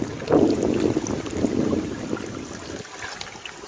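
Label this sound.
water splashing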